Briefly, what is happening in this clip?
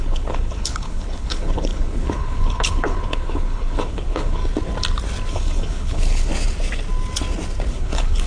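Biting into and chewing saucy pieces of butter chicken held in the hands, with many short mouth clicks throughout and a few louder crunchy bites.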